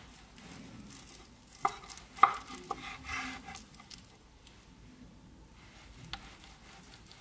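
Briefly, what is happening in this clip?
Chef's knife slicing through a soft spinach egg roll and knocking down onto a wooden cutting board: three rounds of cutting, each ending in a few sharp knocks of the blade on the board.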